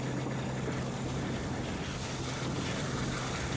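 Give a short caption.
Class 42 Warship diesel-hydraulic locomotive under power on its one working engine, heard from the cab side window as a steady engine drone mixed with wind rush and wheel-on-rail noise.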